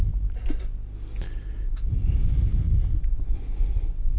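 A person breathing close to the microphone, a few slow breaths, over a steady low hum, with a couple of faint light clicks in the first second and a half.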